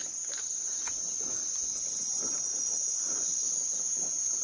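Steady high-pitched drone of a summer insect chorus.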